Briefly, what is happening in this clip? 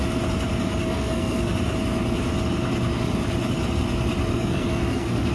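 Case IH 2188 Axial-Flow combine's six-cylinder diesel engine running.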